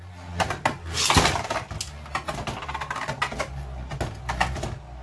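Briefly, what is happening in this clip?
Beyblade Burst spinning tops whirring in a plastic stadium, with a steady low hum and irregular clicks as they scrape and knock against the stadium floor, walls and each other.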